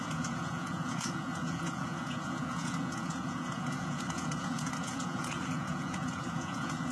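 Steady background hum with a few faint, separate clicks as a Rubik's cube's layers are turned.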